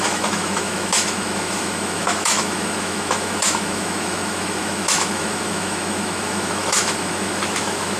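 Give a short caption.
Computer keyboard typing.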